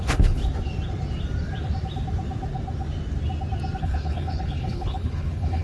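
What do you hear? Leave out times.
Outdoor ambience: birds chirping with many short repeated calls and several runs of a fast pulsing call, over a steady low rumble.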